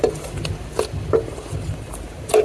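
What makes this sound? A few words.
slime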